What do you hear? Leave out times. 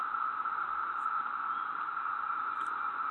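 Steady, unbroken drone of a cicada chorus in summer woodland, even in pitch and level throughout.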